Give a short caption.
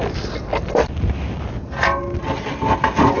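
Split firewood knocking and scraping against a cast-iron wood stove as it is handled and loaded, in an irregular run of sharp knocks and rubs.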